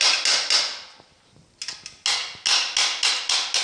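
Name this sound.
hammer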